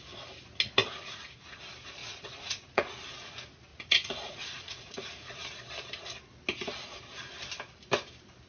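Metal spoon stirring thick cookie dough in a bowl: a soft scraping with sharp knocks of the spoon against the bowl every second or so, the loudest right at the start.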